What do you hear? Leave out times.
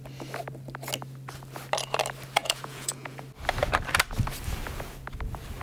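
Handling noise as a .338 rifle is readied for a shot: scattered clicks and scrapes of cartridges and a rifle magazine, with clothing rustling, over a steady low hum.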